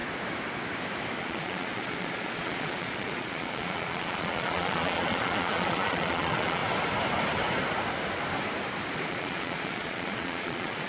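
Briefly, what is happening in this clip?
Waterfall.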